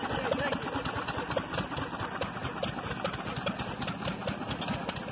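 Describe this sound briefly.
1934 Witte stationary engine running, with a quick, continuous string of firing pops from its exhaust.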